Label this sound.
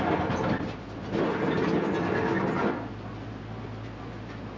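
cart wheels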